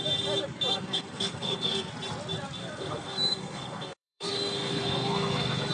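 Street crowd voices and road traffic, with a steady high tone running under them. The sound cuts out completely for a moment about three and a half seconds in.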